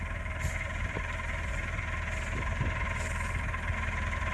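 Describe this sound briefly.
Tractor engine running steadily under load while pulling a crimper-roller through standing cereal rye.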